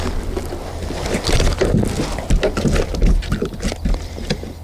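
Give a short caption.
Water sloshing and splashing beside a kayak as a hooked largemouth bass is pulled in and landed by hand, with scattered short knocks and clicks of handling against the hull.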